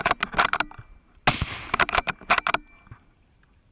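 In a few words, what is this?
rifle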